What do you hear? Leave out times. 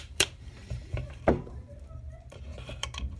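Small brass-headed hammer tapping pins into a polymer Glock-pattern pistol frame while the trigger parts are reinstalled: sharp taps in irregular runs.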